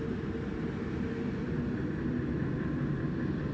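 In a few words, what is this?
cooling fan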